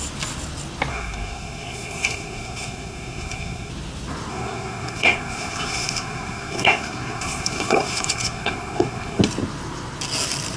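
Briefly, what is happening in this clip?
Vegetables being peeled and cut by hand with a small kitchen knife: soft scraping of the blade along cucumber and carrot skins, broken by scattered sharp knocks on a wooden cutting board.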